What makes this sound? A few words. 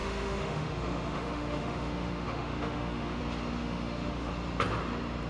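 propane torch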